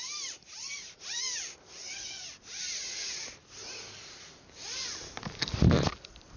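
A carbon fishing pole being pushed out section by section, the sections sliding and rubbing through the hands and over the pole rests in repeated strokes, about two a second. Near the end there is one louder, short low thump.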